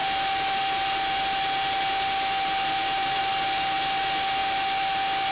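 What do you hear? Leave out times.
Loud, steady road and engine noise heard from inside a moving vehicle, with a constant whine running through it and no change in pace.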